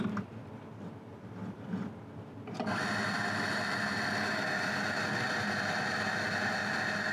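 Electric espresso grinder switching on about two and a half seconds in and running steadily, grinding coffee beans straight into the portafilter held in its fork. The grinder is set to dose automatically, stopping by itself at a single or double espresso. It is preceded by a few faint handling knocks.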